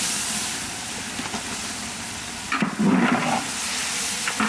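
Raw chicken pieces dropped into hot oil and fried spice paste in a large metal pot: a sudden loud sizzle that settles into steady frying. From about three seconds in, a long iron ladle scrapes through the pot as the meat is stirred.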